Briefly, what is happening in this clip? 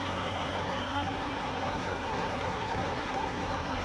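Triumph Tiger 800 XC's three-cylinder engine running under way.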